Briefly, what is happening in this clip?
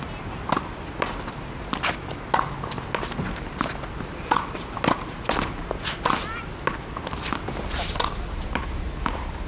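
Tennis ball being hit against a practice wall.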